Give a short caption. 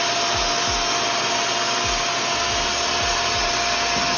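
RevAir reverse hair dryer running steadily, drawing air and hair into its suction wand like a vacuum cleaner: an even whooshing rush with a steady whine.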